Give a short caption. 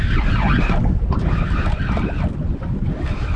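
Wind rumbling steadily on the microphone, with sea water washing around the boat.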